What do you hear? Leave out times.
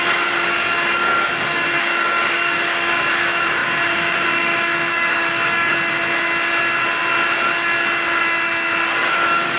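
TBRC Reflex 38 RC plane's motor and propeller in flight, heard from the camera on board: a steady whine at an unchanging pitch over a rush of wind noise.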